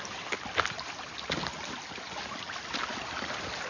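A stream running steadily, with a few short, sharp knocks scattered through it.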